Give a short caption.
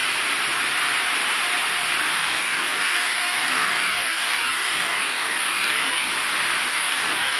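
Heavy rain pouring down: a steady, loud hiss of water.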